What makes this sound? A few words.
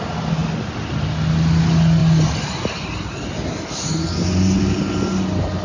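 traffic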